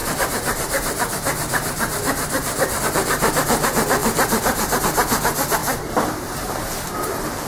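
Cotton cloth rubbed quickly back and forth over a plastic comb, a faint rhythmic rubbing at about five strokes a second that stops about a second before the end.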